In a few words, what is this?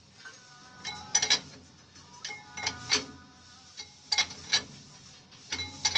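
wrench on nut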